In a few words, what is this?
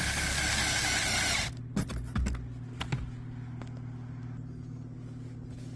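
cordless drill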